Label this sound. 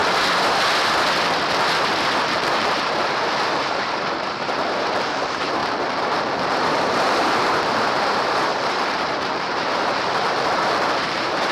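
wind noise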